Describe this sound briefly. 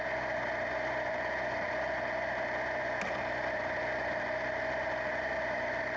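Motorcycle engine running steadily and loud.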